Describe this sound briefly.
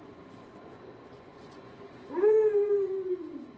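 A dog howling.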